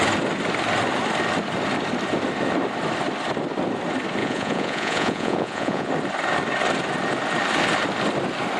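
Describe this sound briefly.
Twin-engine Bell 412 rescue helicopter running steadily while parked on the ground, its turbines and turning rotor making a continuous, even noise.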